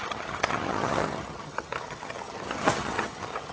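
A car tyre rolling over sandy, gravelly ground: a steady gritty crackle with a few sharp clicks scattered through it.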